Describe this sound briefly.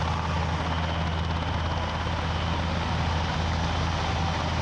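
NH90 tactical transport helicopter running steadily on the ground, its twin turboshaft engines driving the main and tail rotors at a constant pitch.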